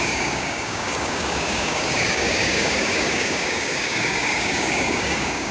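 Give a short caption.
Small sea waves breaking and washing up the beach.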